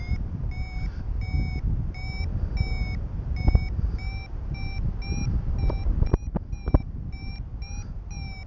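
Paraglider variometer beeping about twice a second: climb tones that signal the glider rising in a thermal. Wind noise rushes underneath, with a few sharp clicks around three and a half and six and a half seconds in.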